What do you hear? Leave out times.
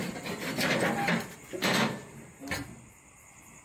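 Rubbing and scraping as hands work a PVC pipe and a metal tin of PVC solvent cement.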